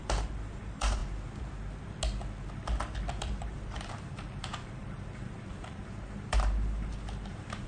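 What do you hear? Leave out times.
Computer keyboard typing: scattered, irregular keystrokes with pauses between them.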